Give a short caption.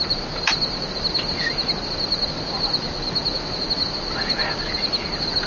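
Evening insects chirping in a steady, high, rapidly pulsing chorus.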